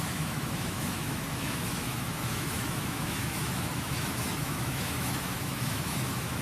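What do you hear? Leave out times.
Automatic paper carton window patching machine running: a steady, even mechanical noise from its feeder belts and rollers.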